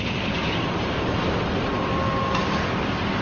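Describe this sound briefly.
Sawmill machinery running: the circular head saw, roller tables and conveyors make a loud, steady din.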